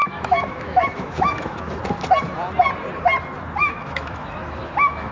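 A black agility dog barking repeatedly while running the course, about ten short, high barks in quick succession with brief gaps.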